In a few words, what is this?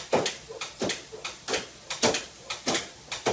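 pet door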